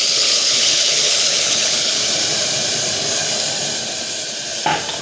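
Water poured into a hot aluminium pressure cooker onto butter-fried black sticky rice, hissing into steam as it hits the hot pot. The hiss starts suddenly and slowly dies down, with a short knock about four and a half seconds in.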